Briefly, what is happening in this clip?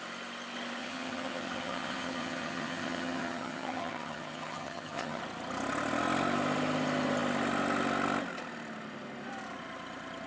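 Kubota L39 tractor loader backhoe's diesel engine working, revving up and down as it pushes dirt.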